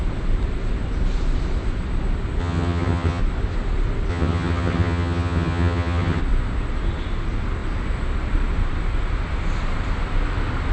Taoyuan HSR Station, Zhongli District, Taoyuan City - at the station platform
At the station platform, MRT train passing by
Binaural recordings, Sony PCM D100+ Soundman OKM II
Zhongli District, 高鐵北路一段, 28 February 2018